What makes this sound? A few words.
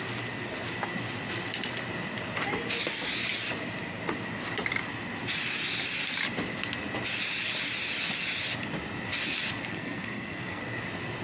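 spray paint can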